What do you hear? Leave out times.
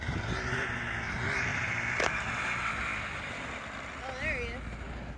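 Snowmobile engine running nearby.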